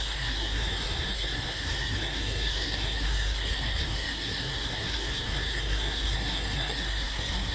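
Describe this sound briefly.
Steady chorus of forest insects, cicadas or crickets, with a low rumble underneath.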